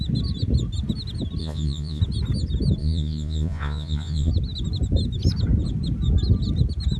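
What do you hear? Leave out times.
A flock of chicks peeping continuously in high, overlapping cheeps.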